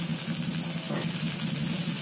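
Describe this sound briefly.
Tokwa sisig (chopped fried tofu) sizzling in a hot pan while it is stirred, with scattered clicks and scrapes of the utensil against the pan over a low steady hum.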